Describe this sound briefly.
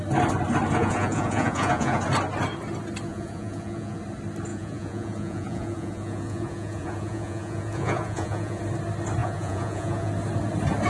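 Komatsu PC200-8 excavator working, its six-cylinder diesel engine running steadily under squealing and clanking from the steel tracks and bucket linkage.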